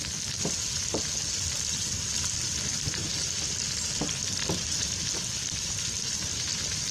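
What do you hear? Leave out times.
Food frying in a cast-iron Dutch oven over a wood campfire: a steady sizzling hiss with scattered sharp pops and crackles.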